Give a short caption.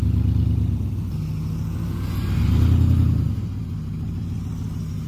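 Vehicle engines running under load during a tow-strap recovery of a pickup stuck in deep snow.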